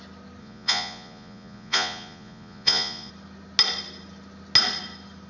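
Hammer striking steel at an excavator's bucket linkage, driving a bucket pin during a bucket change: seven ringing metallic blows about one a second, the later ones louder. The excavator's engine idles steadily underneath.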